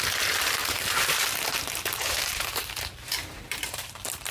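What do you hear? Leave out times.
Thin plastic bags of diamond-painting drills crinkling as they are handled.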